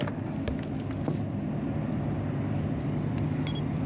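Steady low motor hum, with three sharp clicks or knocks in the first second and a half.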